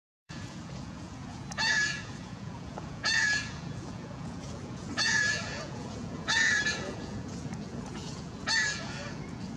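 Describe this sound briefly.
A young macaque crying.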